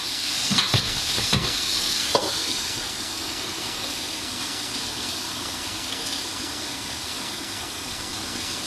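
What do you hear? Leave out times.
Cooking in a pot or pan.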